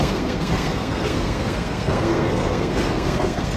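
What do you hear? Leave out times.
Loaded double-decker car carrier freight wagons rolling past, wheels clattering over the rail joints.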